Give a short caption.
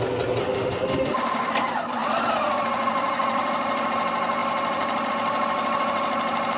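Electric sewing machine running steadily, stitching coiled cotton clothesline rope together.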